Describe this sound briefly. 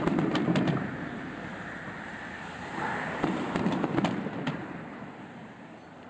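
Fireworks display.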